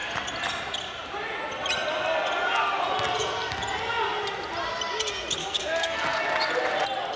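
Basketball game sound on a hardwood court: a ball dribbled in short repeated bounces, over a steady mix of players' and crowd voices in the gym.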